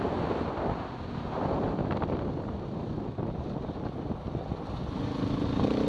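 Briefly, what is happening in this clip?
Motorcycle engine riding along a gravel track, its pitch climbing in steps and dropping again several times as it accelerates and shifts gears, over a steady rush of wind and tyre noise.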